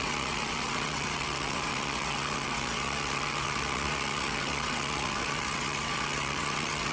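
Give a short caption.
Portable generator engine running steadily, supplying power during an outage.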